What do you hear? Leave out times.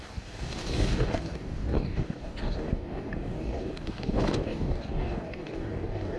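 Mountain bike riding down a rocky dirt trail: tyres rolling over dirt and rock, with knocks and rattles from the bike over bumps and wind buffeting the microphone.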